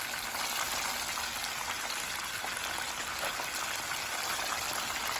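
Battered cod pieces frying in a pan of hot oil: a steady, dense sizzle of bubbling oil.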